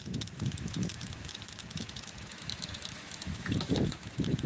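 Crackling and popping from a wood cooking fire and the hot oil with whole spices in the pot above it, over a steady hiss, with irregular low rumbles of wind on the microphone.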